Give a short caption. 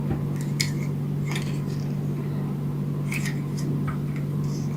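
Scattered small plastic clicks and taps as the parts and joints of a Papa Toys PPT-02 fire engine transforming robot figure are handled and adjusted, over a steady low hum.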